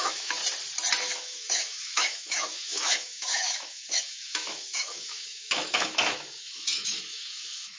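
Onions and tomatoes frying in hot oil in an aluminium kadai, stirred with a metal spatula: repeated scrapes against the pan, roughly two a second, over a steady sizzle.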